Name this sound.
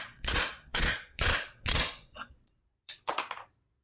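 hammer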